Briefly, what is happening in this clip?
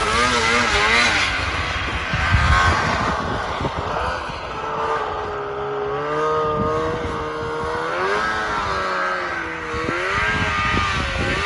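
Snowmobile engine revving up and down as the sled rides through snow, its pitch rising and falling with the throttle.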